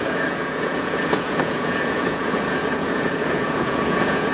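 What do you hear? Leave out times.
Narrow-gauge (760 mm) railway coaches rolling through curves, heard from on board.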